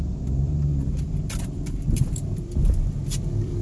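Car interior while driving slowly: steady engine and road rumble, with a few sharp light rattles from inside the cabin about halfway through.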